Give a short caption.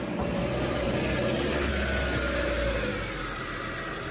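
Ford Focus 1.4's four-cylinder petrol engine running as the car is driven up onto wooden ramps.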